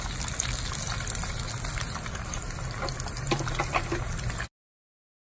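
Breaded tilapia pieces deep-frying in hot oil in a steel pan: a steady sizzling and bubbling that cuts off suddenly about four and a half seconds in.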